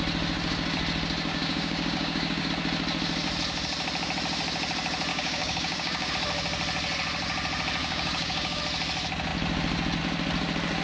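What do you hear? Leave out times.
Engine-driven circular sawmill running steadily while its large circular blade rips a log lengthwise.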